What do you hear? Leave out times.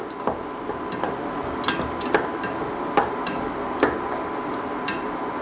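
A spatula knocking and scraping against a metal pot as tomatoes, onions and ginger are stirred in hot oil, with irregular sharp clinks over a steady frying sizzle.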